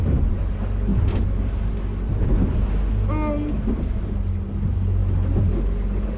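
Boat engine running with a steady low drone, with wind noise on the microphone.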